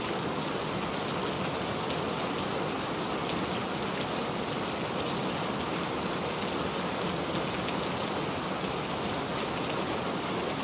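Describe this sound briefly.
Steady rain falling: an even, unbroken hiss with a few faint drop ticks.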